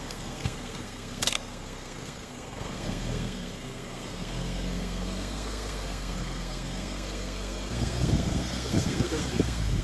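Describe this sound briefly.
Engine of an all-terrain vehicle on large low-pressure tyres running as it crawls over rough ground, its pitch rising and falling with the throttle, with scattered knocks and scrapes from the bumps and brush.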